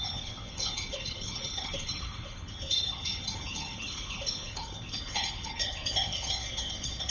Chem. de la Plaine, Chamonix-Mont-Blanc, France - Chamonix
Chamonix
Ambiance de montagne - panure